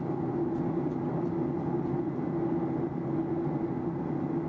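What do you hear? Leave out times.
Steady cabin drone of a Boeing 737-800's CFM56-7B turbofan engines heard from inside the cabin over the wing, a deep even rumble with a faint high steady whine on top.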